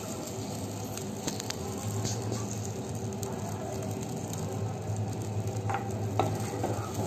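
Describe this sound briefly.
A steel ladle stirring a hot milky mixture in a nonstick pan on a gas stove.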